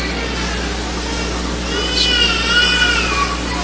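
A young child's high-pitched, wavering voice: a short sound at the start, then one drawn-out cry about two seconds in lasting over a second. A steady low hum runs underneath.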